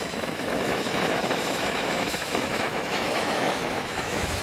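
Plastic igniter cord (PIC fuse) burning along its length with a faint, steady fizz.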